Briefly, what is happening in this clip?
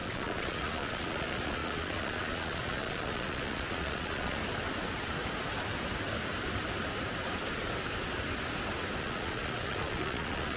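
Rushing river water: a steady, unbroken hiss.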